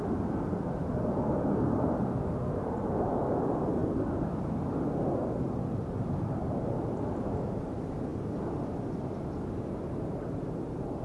Gavà Mar
Airplanes rising over the sea waves on a nice windy day
Gavà, Spain